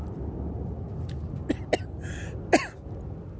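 Steady low rumble of a passing airplane. A man clears his throat with a few short coughs between about one and a half and two and a half seconds in, the last the loudest.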